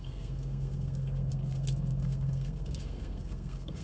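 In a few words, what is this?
hands peeling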